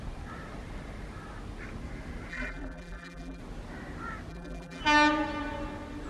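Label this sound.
train horn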